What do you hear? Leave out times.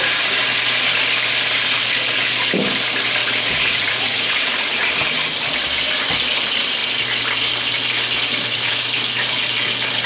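Chicken pieces frying in oil in a shallow pan over a gas burner.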